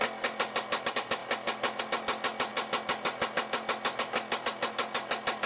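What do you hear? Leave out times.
Fichtel & Sachs Stamo 202 stationary engine, a single-cylinder two-stroke, being started.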